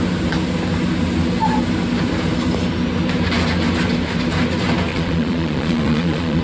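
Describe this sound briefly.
Two dogs eating dry kibble from plates, with faint scattered crunches and clicks over a steady low hum.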